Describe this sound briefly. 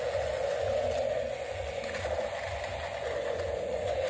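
Small electric motors of battery-powered toy cars running along a plastic toy track: a steady hum that starts a moment in and carries on throughout.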